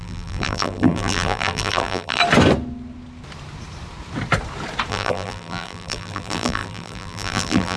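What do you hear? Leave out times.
Irregular metallic clicks, clanks and knocks of hand tools and parts being handled in a car's engine bay during removal of the AC compressor and its bracket.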